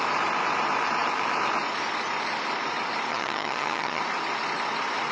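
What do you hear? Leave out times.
Fire engine running steadily, its engine revved up to drive the pump that is supplying the hose lines.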